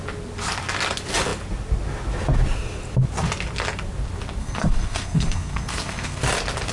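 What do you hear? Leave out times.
Handling and movement noise: irregular rustling and crinkling with scattered clicks and a few soft low thumps.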